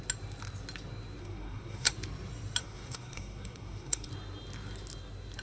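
Steel fork mashing ripe peeled bananas in a plate, its tines clicking lightly and irregularly against the plate, with sharper clicks about two seconds in and about four seconds in.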